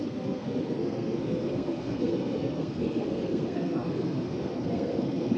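Deutsche Bahn ICE 4 high-speed train pulling slowly out of the station: a steady low rumble of its wheels and traction gear.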